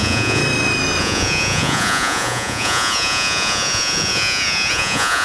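Oshima corded impact drill running at speed in plain rotary (non-hammer) mode, boring a large wood bit into a log. The motor whine drops in pitch as the bit bites and bogs it, then climbs back, twice.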